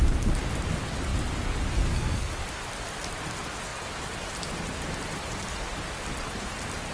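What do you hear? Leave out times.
Thunderstorm over a city: rain falling steadily.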